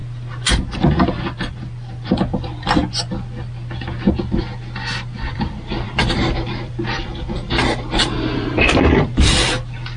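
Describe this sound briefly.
Metal bar clamps being handled and fitted against a wooden skateboard deck: scattered clicks, knocks and metal rattles with rubbing in between.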